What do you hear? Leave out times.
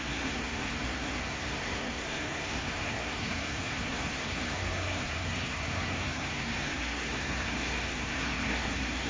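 Band sawmill machinery running steadily with an even hiss and low hum while the blade is not cutting.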